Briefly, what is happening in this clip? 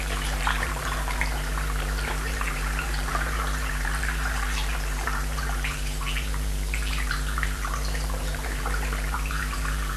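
Home-brewed bitter being poured slowly from a jug through a funnel into a bottle, a faint trickle and fizz of the beer as it fills. A steady low electrical hum runs underneath.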